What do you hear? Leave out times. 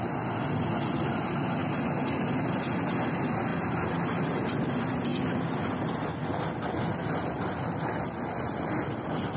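ChME3 diesel shunting locomotive running as it approaches and passes.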